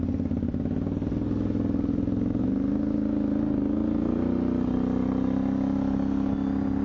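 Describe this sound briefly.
Can-Am Renegade 850 XXC ATV's V-twin engine, with a Yoshimura aftermarket exhaust, running under way as the quad is ridden.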